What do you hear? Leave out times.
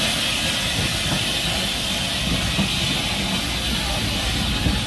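1940 W.G. Bagnall saddle tank steam locomotive hissing loudly with steam as it moves off with its train, with irregular low thumps under the hiss.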